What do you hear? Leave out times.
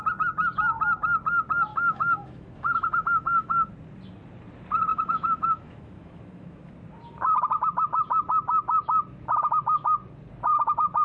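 Zebra dove (perkutut) cooing: short phrases of fast, rapidly repeated coo notes, over and over with brief pauses between them.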